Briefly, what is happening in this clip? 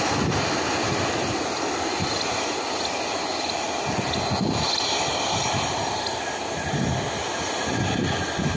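Twin-engine jet airliner on low final approach.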